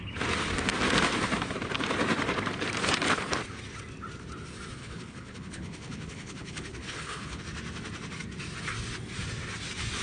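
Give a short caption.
Potting soil being worked by hand.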